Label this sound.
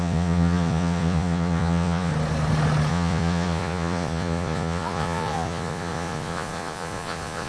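SUV engine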